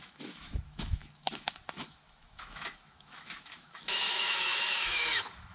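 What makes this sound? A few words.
power drill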